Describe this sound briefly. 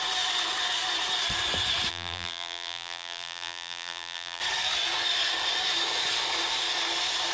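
Starseeker Edge electric burr grinder running steadily, its slow-turning burrs crushing a single dose of coffee beans.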